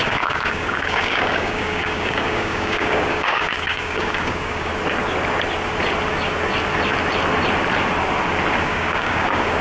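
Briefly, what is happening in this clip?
Steady background hiss with a faint hum, broken by scattered short clicks and knocks.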